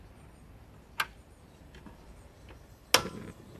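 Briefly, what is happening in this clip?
A few isolated clicks and knocks of kitchen utensils being handled at a table.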